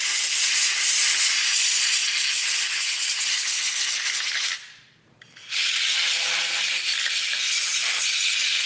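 Compressed-air blow gun hissing in two long blasts of about four to five seconds each, with a short break between, blowing bronze and cast iron grit off a lathe chuck jaw and out of the chuck's jaw slots.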